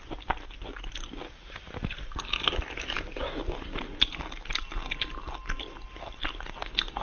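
Prawn shells crackling and snapping in quick, irregular clicks as a prawn is pulled apart and peeled by hand.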